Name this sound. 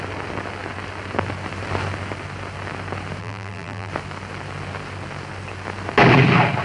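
mortar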